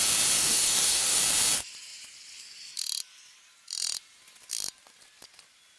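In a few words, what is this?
ratchet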